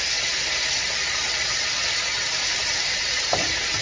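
Breaded chicken legs deep-frying in hot oil in a cast-iron skillet: a steady sizzle, with a single light tap near the end.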